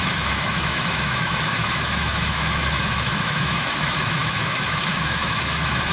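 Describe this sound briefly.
Park fountain with many jets splashing into a round stone basin, a steady rush of falling water.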